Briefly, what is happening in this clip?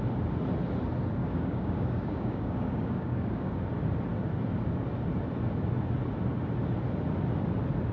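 A car driving at speed, heard from inside the cabin: a steady low rumble of road and engine noise that does not change.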